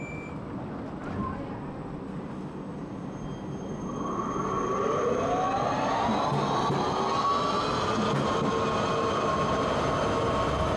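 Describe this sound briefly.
Škoda 14T low-floor electric tram pulling away from a stop.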